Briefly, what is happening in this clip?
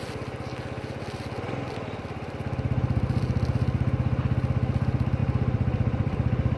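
Motor scooter engine idling with an even low pulse.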